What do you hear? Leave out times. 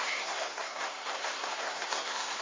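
Empty grain hopper cars of a freight train rolling past, with a steady hiss of wheels on rail and wheels clicking over the rail joints.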